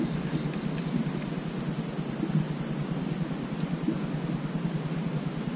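Steady, high-pitched chorus of insects, with a faint low hum beneath.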